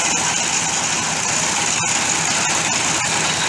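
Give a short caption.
Engines of a concrete mixer and a piling winch rig running steadily while a bored pile is concreted through a tremie funnel.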